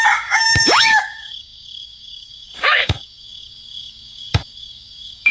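A rooster crowing once, then a steady high insect trill with a short call about two and a half seconds in and a quick run of chirps near the end.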